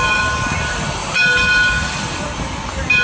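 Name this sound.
locomotive bell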